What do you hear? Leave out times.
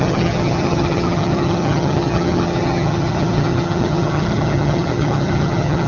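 Hind 999 combine harvester running while it harvests wheat, heard close by: a loud, steady engine and machinery drone.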